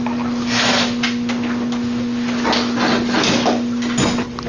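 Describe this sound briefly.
Scattered knocks and rustling over a steady low hum.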